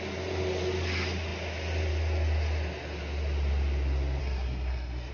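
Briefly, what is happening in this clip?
A motor vehicle passing.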